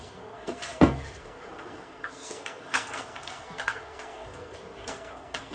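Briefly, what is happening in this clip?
Knocks, clicks and rattles of household items being moved around and set down while a desk is tidied.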